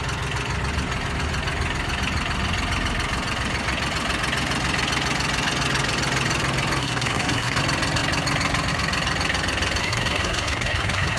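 Kubota B1402DT mini tractor's three-cylinder diesel engine idling steadily.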